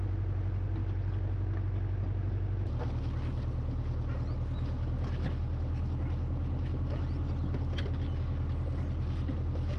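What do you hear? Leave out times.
Tractor diesel engine running steadily as it pulls a cup-belt potato planter, with light clicking and rattling from the planter.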